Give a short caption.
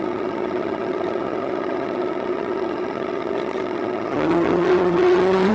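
Radio-controlled A-10 Warthog model's ducted-fan motors running with a steady whine.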